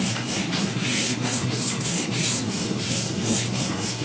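Repeated scratchy rubbing strokes on a classroom board, several a second and fairly faint: a marker or eraser being worked across the board.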